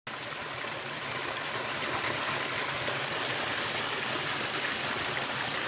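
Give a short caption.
Rocky creek rushing over a small cascade, the running water growing steadily louder as it comes closer.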